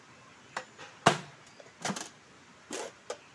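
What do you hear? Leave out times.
Machete chopping a green bamboo pole: about ten sharp, irregularly spaced chops and cracks.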